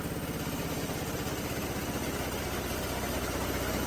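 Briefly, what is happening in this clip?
Small single-cylinder kart engine running on a methanol and hydrogen mix, settling from a rev to a steady, even idle.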